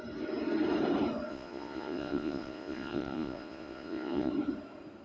Sound effects > Vehicles
city tram
A tram driving by